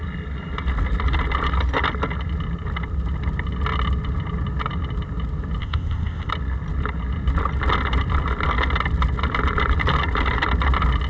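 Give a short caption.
Bicycle riding along the road at night, heard through a handlebar-mounted action camera's case: a steady, muffled low rumble of road vibration, broken by frequent knocks and rattles from bumps.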